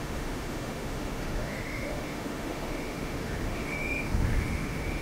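A bird's faint, thin, high whistling call, drawn out and wavering slightly, starting about one and a half seconds in over a quiet riverside background.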